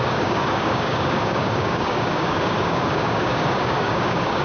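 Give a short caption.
Creek water rushing steadily over rocks.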